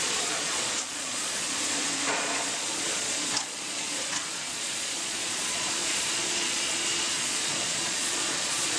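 Vertical hydraulic riveting machine running with a steady, loud hiss, broken by a few short clicks in the first half.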